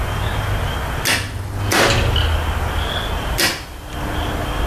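Transformer from an AC stick welder buzzing under a dead short through a steel spring that glows red hot, with three sharp arcing snaps as the spring burns through. The hum weakens after about the middle.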